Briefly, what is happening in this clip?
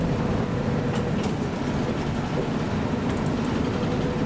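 City bus engine running steadily, with cabin and road noise, heard from inside the bus at the front.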